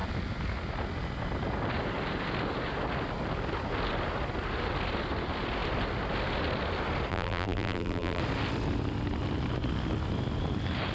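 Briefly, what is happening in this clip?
Yamaha YZF-R3's parallel-twin engine running under heavy wind noise on the microphone while riding.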